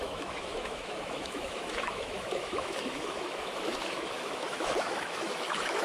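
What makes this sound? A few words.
river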